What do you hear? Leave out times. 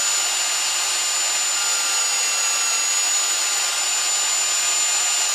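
Electric drill clamped to a workbench, running steadily at speed with a wire wheel brush in its chuck, a coin's edge held to the spinning bristles to take off the burr; a steady high whine sits over the brushing hiss.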